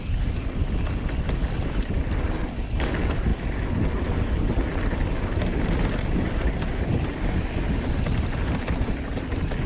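Mountain bike rolling fast down a packed-dirt trail: a steady rush of wind on the microphone over tyre noise, with the bike rattling over small bumps.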